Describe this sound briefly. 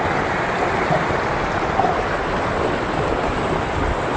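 Shallow mountain river rushing steadily over rocks and stones.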